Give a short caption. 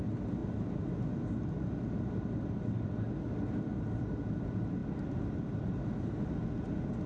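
Steady roar of the CFM56 engines and rushing airflow heard inside a Boeing 737-800 cabin at low altitude.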